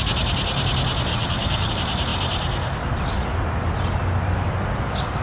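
Cicada calling: a loud, high, rapidly pulsing buzz that fades away about three seconds in, leaving a faint steady background hiss.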